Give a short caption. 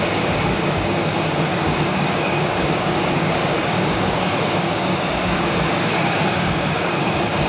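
Airbus A320 jet engine and airflow noise heard inside the cabin, a steady unchanging roar with a thin high whine running through it.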